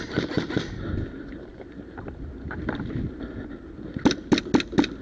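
Airsoft gun shots: a quick string of about five shots at the start, then four louder airsoft pistol shots about a quarter second apart near the end.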